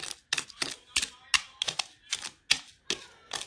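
Metal spoon scraping through a dry salt-and-sugar cure mix against the bottom of a clear dish, in short repeated strokes about three a second as the cure is mixed.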